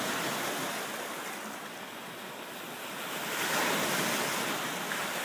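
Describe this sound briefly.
Waves breaking in rough water.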